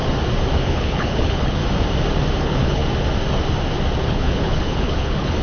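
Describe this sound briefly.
Steady flight-deck noise inside an Airbus A320 cockpit on approach: a continuous rush of airflow and engine drone with a steady high whine running through it.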